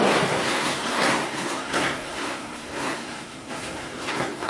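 Rustling of plastic packaging and packing material as things are pulled out of a cardboard box, loudest at the start and then in lighter, scattered rustles.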